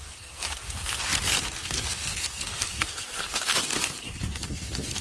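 Dry corn leaves and husks rustling and crackling as someone pushes through standing, dried-out corn plants and takes hold of an ear, in several louder bursts, over a steady low rumble of wind on the microphone.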